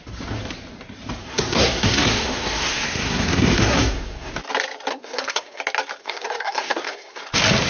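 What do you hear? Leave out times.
A large cardboard box being opened by hand, its flaps scraping and bending, with crumpled brown packing paper rustling and crinkling as it is pulled out.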